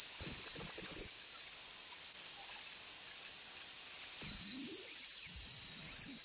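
Trim router spindle on a homemade wooden CNC machine running with a steady high whine while its 3 mm end mill carves lettering into a block of wood. Faint low rumbles from the cut come about half a second in and again near the end.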